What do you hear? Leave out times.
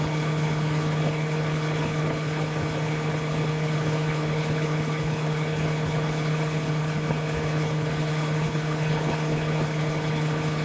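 Motorboat engine running steadily under way: one constant low hum that holds the same pitch throughout.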